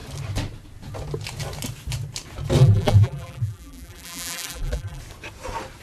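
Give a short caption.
A cardboard box of 2013 Panini Elite basketball cards being handled and opened by hand on a desk.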